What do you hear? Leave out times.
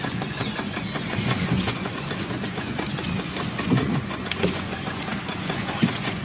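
Boat engine idling steadily, under a busy clatter of small knocks and slaps as a gillnet full of fish is hauled over the side of the boat.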